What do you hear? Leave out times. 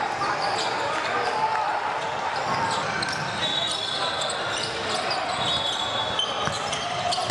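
Live sound of an indoor basketball game echoing in a large gym: a ball dribbling, short high sneaker squeaks on the hardwood, and steady chatter and calls from players and spectators.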